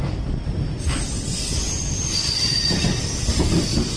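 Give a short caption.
Passenger train running on the rails with a steady rumble and a high, thin wheel squeal.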